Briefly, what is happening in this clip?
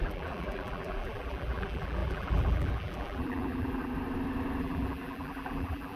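Thor Magnitude Class C motorhome under way, its engine and tyres giving a steady low road rumble.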